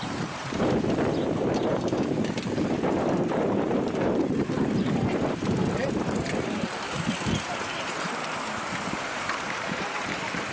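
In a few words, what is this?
crowd voices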